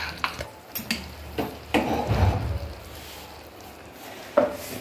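Scattered light knocks and clinks of kitchenware being handled at an open aluminium pressure cooker, with a short low rumble about two seconds in.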